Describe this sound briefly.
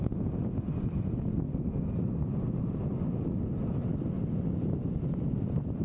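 Wind buffeting the microphone on a moving Vespa GTV 300 scooter, a steady low rushing noise with road and engine sound blended underneath.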